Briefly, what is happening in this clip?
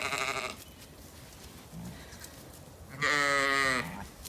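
Zwartbles sheep bleating.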